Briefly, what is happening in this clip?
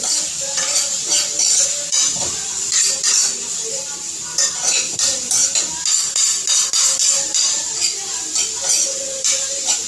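Diced food frying and sizzling in a frying pan while a spoon stirs it.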